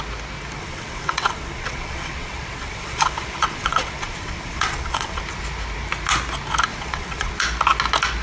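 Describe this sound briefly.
Flush side cutters nibbling away the edge of a plastic project box in sharp, irregular snips, with clicks and rattles of the plastic case being handled.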